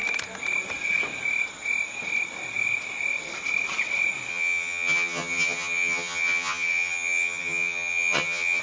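A steady, high-pitched pulsing call, about three pulses a second, from a singing animal that keeps calling, with a few sharp clicks.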